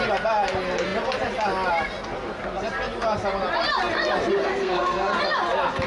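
Several voices talking and calling out over one another, with no single clear speaker.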